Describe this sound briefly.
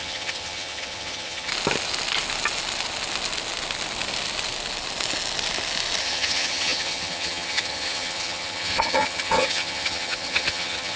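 Food sizzling in a pan over a campfire: a steady hiss broken by several sharp clicks and crackles.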